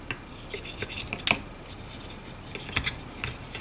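Small brush scrubbing plastic model-kit parts in soapy water: a run of quick, irregular scratchy strokes of bristles on plastic, the washing of the parts before priming and painting.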